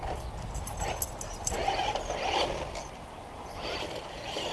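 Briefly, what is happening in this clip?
Traxxas radio-controlled car driving around on grass, its motor whining up and down as it speeds and turns.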